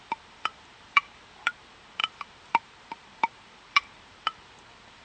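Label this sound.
sampler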